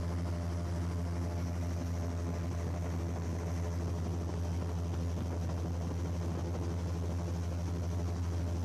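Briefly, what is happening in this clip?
Airboat's engine and air propeller running steadily at cruising speed, heard from on board: a loud, unchanging deep drone.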